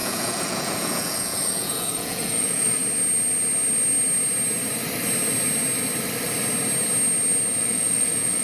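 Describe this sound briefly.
Wren 160K Pro model jet turbine whining at a high pitch. The whine falls as the throttle comes back for landing.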